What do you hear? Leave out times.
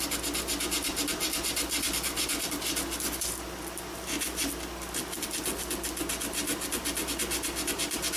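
Abrasive cloth strip worked shoeshine-style around a steel gun barrel: quick, uneven rubbing strokes one after another, cleaning up the metal around freshly soldered tenons.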